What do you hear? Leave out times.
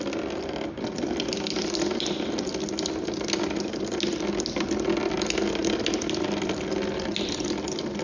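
Thin stream of fluid running from the sump drain hole of a Ford Fiesta 1.3 engine and splashing into a drain pan: a steady trickle with small scattered splashes and drips.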